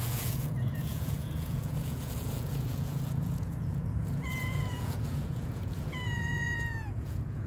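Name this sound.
cat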